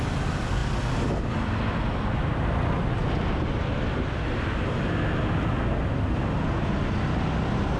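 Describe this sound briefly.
Steady ride noise from the back of a moving motorbike: the motorbike's engine, wind rushing over the microphone and surrounding car traffic.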